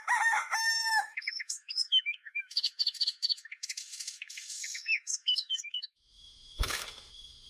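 A rooster crowing, then small birds chirping in quick, repeated calls. Near the end the birdsong stops, a single click sounds, and a steady high-pitched hum sets in.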